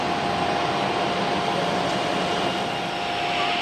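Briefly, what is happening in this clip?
Airbus A320-family airliner jet engines running steadily, a constant high whine over a broad rushing noise.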